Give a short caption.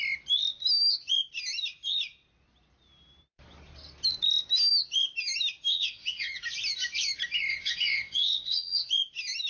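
Oriental magpie-robin (kacer) singing a loud, rapid string of varied high whistled and chattering notes.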